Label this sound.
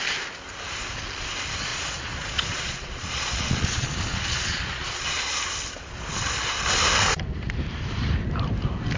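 skis on snow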